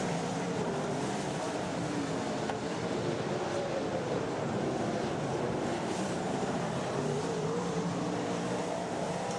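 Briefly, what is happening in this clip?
Several winged sprint cars' V8 engines running together around a dirt oval, a steady loud din whose overlapping pitches waver up and down as the cars circle.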